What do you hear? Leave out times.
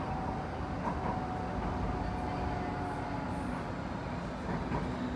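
Rotterdam metro train running into a station, heard from inside the car: a steady rumble of wheels and running gear, with a faint motor whine that slowly falls in pitch as the train slows.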